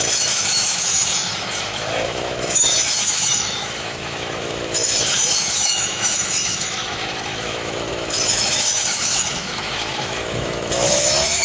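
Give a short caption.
Four-stroke 139F brush cutter engine running under load as the blade cuts through standing wheat.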